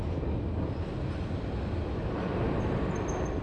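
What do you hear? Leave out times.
Ventotto tram, Milan's 1928-built Class 1500, running along street track: a steady low rumble of steel wheels on the rails.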